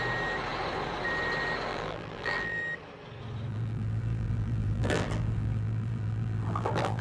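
A vehicle's reversing alarm beeps three times at one steady pitch. Then an engine starts up and runs with a steady low hum, with two brief whooshing sweeps over it.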